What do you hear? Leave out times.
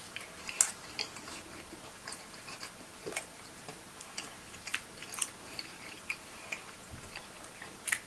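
Close-miked chewing of pepperoni pizza, with many irregular sharp clicks and smacks of the mouth.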